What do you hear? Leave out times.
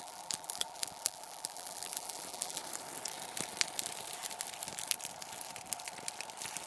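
Birch bark burning, crackling with many small sharp pops that come irregularly throughout. Under it runs a steady hum from the camera's optical image stabilizer.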